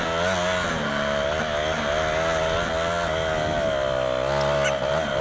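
Yamaha TT-R230 dirt bike's single-cylinder four-stroke engine running under way while riding, its pitch rising and falling as the throttle changes.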